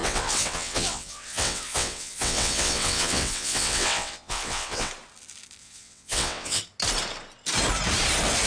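Handgun gunfire in an exchange of shots: clusters of sharp, closely spaced shots, a short lull about five and a half seconds in, then a louder, denser stretch of firing near the end.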